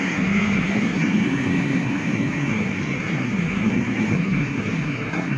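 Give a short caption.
Southwest Boeing 737-700's CFM56 jet engines running at taxi idle as the plane taxis past, a steady jet whine and rumble.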